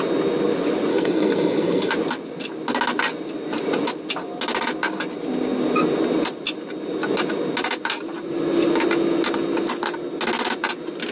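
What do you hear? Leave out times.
Irregular sharp clicks and taps of hand tools working chicken wire on a wooden frame, some loud and some in quick pairs, over a faint steady hum.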